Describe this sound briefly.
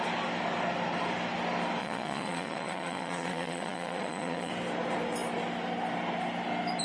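Taipei Metro train running, heard from inside the carriage: a steady rumble of wheels on rail with a constant low hum.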